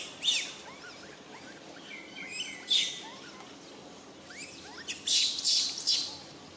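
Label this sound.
bird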